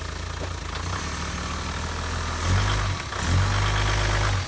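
Truck engine idling, then revving up twice, briefly about two and a half seconds in and longer just after, as the truck creeps forward onto a board pressing down on a trailer tire's sidewall to break the bead.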